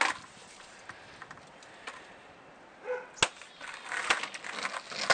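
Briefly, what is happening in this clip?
Skateboard on rough asphalt during kickflip attempts: four sharp wooden clacks of the board's tail and deck hitting the ground.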